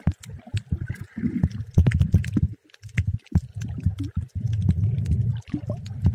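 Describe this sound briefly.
Water heard through a submerged camera: muffled, uneven low sloshing and gurgling that keeps surging and dropping away, with many sharp clicks scattered throughout.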